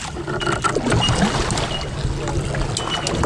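Kayak being paddled: paddle strokes dipping and splashing in the water, with a run of short sharp knocks and one loud knock near the end.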